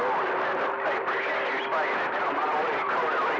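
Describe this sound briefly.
CB radio receiver on channel 28 picking up long-distance skip: garbled, unintelligible voices through heavy static, with steady whistle tones running under the talk.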